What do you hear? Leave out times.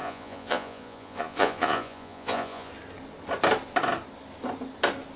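Flat steel spatula scraping and knocking against an iron tawa in short, irregular strokes as a paratha fried in ghee is pressed and turned, with a faint sizzle and a low steady hum underneath.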